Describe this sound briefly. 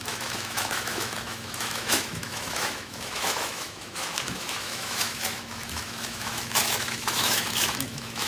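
Wrapping paper being torn and crumpled as a present is unwrapped: repeated sharp rips and crinkling.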